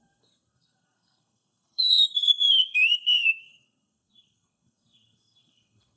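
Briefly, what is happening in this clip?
Oriental magpie-robin singing.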